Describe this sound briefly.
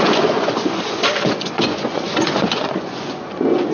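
Packing a styrofoam box of mullet.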